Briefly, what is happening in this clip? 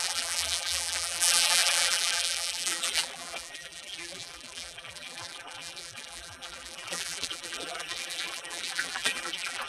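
Stirring and scraping in a frying pan.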